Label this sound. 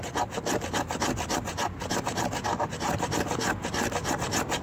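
knife shaving wood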